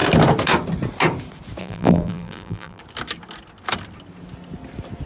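Pickup truck door being opened by its chrome handle and latch, then shut with a thud, followed by keys jingling and clicks at the steering column ignition. The sound is a series of sharp clicks and knocks.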